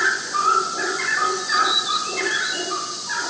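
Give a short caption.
Rainforest ambience: birds calling in short, repeated phrases over a steady high-pitched whine.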